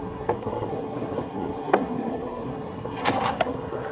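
Bicycle rolling over cobblestones: a steady rumble from the tyres on the stones, broken by sharp rattles and knocks as the bike jolts, once about half a second in, again near two seconds and several times a little past three seconds.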